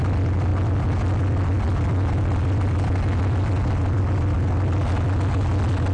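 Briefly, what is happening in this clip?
T-54/55-type tank's V-12 diesel engine running with a steady, loud low drone as the tank drives by on its tracks.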